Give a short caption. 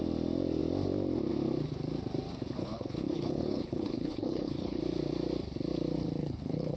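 Enduro motorcycle engine running hard and revving up and down as the bike is ridden over rocks and gravel in a riverbed, with the clatter of stones and the bike's chassis over rough ground.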